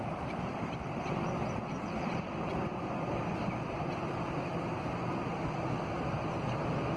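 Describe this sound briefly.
Shallow river water rushing steadily over rocks through small rapids, a continuous even noise.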